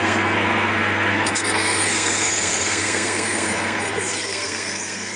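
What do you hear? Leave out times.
CZ300/1 metal lathe running with a steady hum while a ball-turning cutter is swung around a brass workpiece, the cut giving a wavering high-pitched squeal.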